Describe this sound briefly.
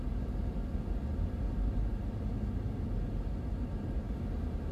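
Steady low rumble of a car being driven at cruising speed, heard from inside the cabin: engine and tyre noise on the road.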